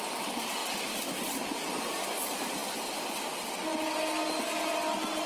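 Passenger train running at speed, heard from inside a coach at an open window: steady running noise of the wheels on the track. About four seconds in, a train horn sounds for under two seconds.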